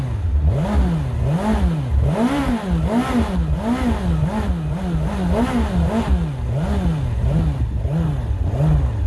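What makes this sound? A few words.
motorcycle engine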